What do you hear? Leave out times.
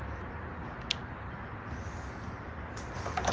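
Motor oil pouring from a bottle through a plastic funnel into an engine's oil filler, a steady pour with no gurgling rhythm.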